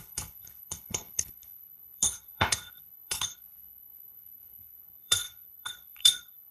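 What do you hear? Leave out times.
Two metal forks clinking and scraping against a ceramic bowl as crab meat is shredded.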